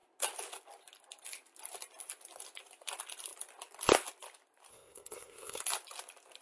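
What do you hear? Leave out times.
Thin clear plastic bags crinkling as plastic model-kit sprues are handled.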